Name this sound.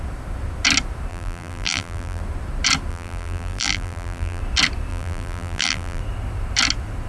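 wall clock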